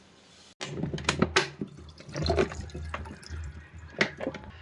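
Salted, turmeric-soaked bitter gourd pieces and their liquid tipped from a jar into a steel mesh strainer in a sink. The wet pieces drop with irregular knocks and splashes, starting about a second in.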